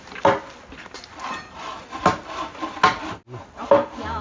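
Food being chopped on a wooden cutting board: about five sharp chops at uneven intervals.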